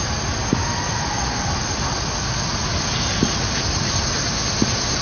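Steady high-pitched buzz of insects, with a few faint ticks.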